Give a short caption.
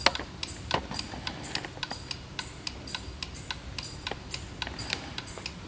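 Vintage miniature Black Forest wall clock, weight-driven, ticking fast and evenly as its swinging-girl pendulum swings, with a few louder clicks standing out.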